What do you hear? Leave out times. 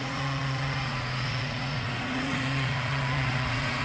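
Buran 640 snowmobile's two-cylinder two-stroke engine running as it drives through deep powder.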